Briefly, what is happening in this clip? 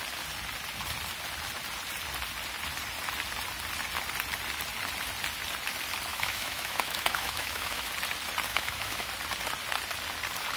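Steady rain falling on tree leaves, an even hiss dotted with the ticks of single drops.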